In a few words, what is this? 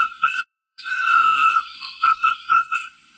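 whistling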